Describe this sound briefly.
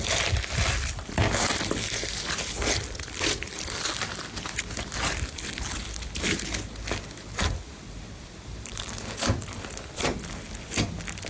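Hands squishing, stretching and folding a large mass of sticky, glitter-filled slime, giving many irregular sharp clicks and pops with softer squelching stretches between them.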